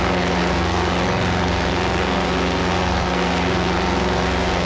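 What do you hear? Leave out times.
Fishing boat's engine running steadily and loud, heard from on board.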